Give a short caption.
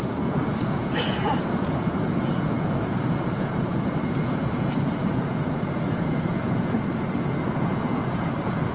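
Steady rumble and rush of an N700-series Shinkansen running, heard inside the passenger cabin.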